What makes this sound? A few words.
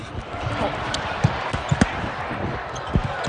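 basketball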